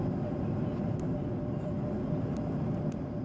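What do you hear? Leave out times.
Steady in-flight cabin drone of a Boeing 737 heard from a window seat over the wing: engine and airflow noise with a steady hum.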